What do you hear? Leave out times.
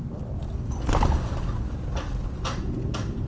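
Backyard outdoor ambience: a steady low rumble.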